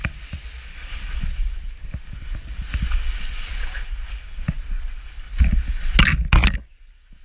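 Skis sliding and scraping over wet spring snow, with a low rumble of wind on the microphone and scattered small knocks. Two loud, harsh scrapes come just before six and a half seconds in, then it goes much quieter.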